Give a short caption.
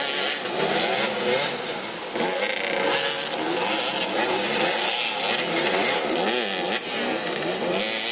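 Several motoball motorcycles' engines running together, revving and dropping in constant, overlapping swings of pitch as the riders accelerate, brake and turn across a dirt pitch.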